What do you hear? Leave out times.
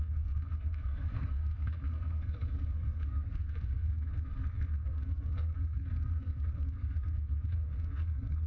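Steady low rumble of a wheeled outhouse racer rolling slowly over asphalt, picked up by a camera riding on it, with faint crowd voices in the background.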